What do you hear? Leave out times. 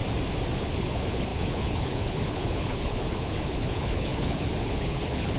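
Steady rushing of water pouring over a spillway waterfall.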